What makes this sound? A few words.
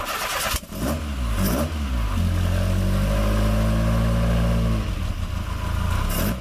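car engine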